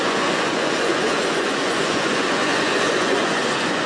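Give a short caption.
Freight train of tank wagons rolling past at speed: a loud, steady rush and rumble of steel wheels on the rails.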